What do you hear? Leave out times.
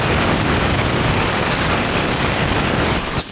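Compressed air hissing out of the truck's air line at the fitting under the air-ride seat, released by squeezing the push-to-connect fitting so the line bleeds down.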